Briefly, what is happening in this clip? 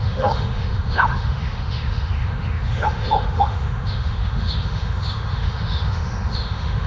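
Outdoor ambience.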